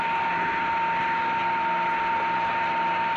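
Built-in label printer on a weighing scale's indicator printing and feeding a sticker: a steady mechanical whir with a constant whine, over a continuous background hiss.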